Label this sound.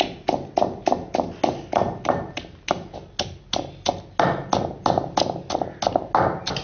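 mortar and pestle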